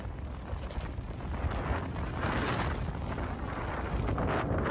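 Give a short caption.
Wind buffeting the microphone of a rider sliding down a groomed ski slope, a steady low rumble. Over it.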